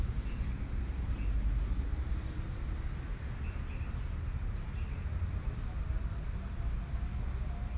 高雄公園, Kaohsiung City - Walking through the park
Walking through the park, Aircraft flying through, Traffic Sound
Kaohsiung City, Taiwan